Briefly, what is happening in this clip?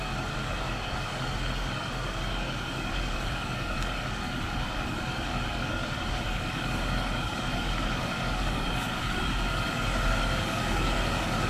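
Motor vehicle noise.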